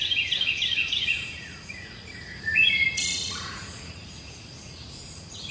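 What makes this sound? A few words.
bird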